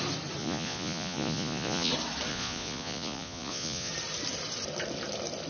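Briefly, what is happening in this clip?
Kitchen cooking sounds in several short cuts: oil sizzling in a wok as sliced onions fry and a spoonful of paste is dropped into the hot oil, swelling into loud hissing bursts now and then, with splashing water and pots being handled.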